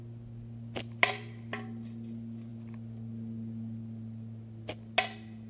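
Pickle-fork slingshot being shot: two sharp snaps with a short ring, about half a second in and again about four and a half seconds in, each just after a fainter click. A steady low hum runs underneath.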